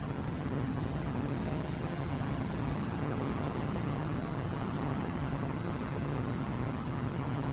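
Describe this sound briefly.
Steady outdoor city ambience.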